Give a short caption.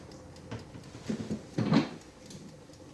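Facial steamer running with a steady low hum and faint regular ticking.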